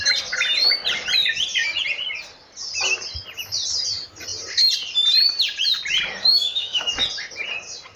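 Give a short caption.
Several caged songbirds singing and chirping at once, a dense mix of overlapping whistles and chirps.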